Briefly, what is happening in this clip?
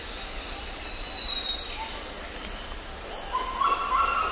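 Birds calling: scattered short whistled chirps over a steady background hiss.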